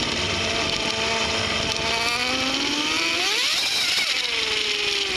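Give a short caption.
Suzuki GSX-R750 inline-four sport bike engine and exhaust, heard from close to the muffler while riding.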